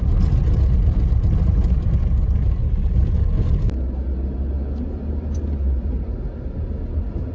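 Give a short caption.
Car cabin noise while driving: a steady low rumble of tyres and engine on a dirt road.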